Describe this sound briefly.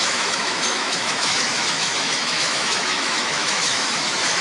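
A loud, steady rushing noise that carries on without a break.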